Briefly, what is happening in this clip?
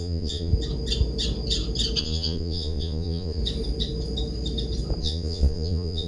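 A squirrel chattering in a rapid, continuous stream of short, sharp notes, scolding another squirrel that has found its feeding spot. A steady low hum runs underneath.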